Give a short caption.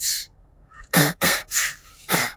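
Beatboxing.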